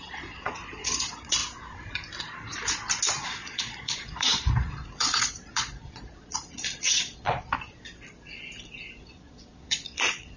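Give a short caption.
Crab leg shells cracking and snapping as they are broken apart by hand, a string of sharp, irregular clicks throughout.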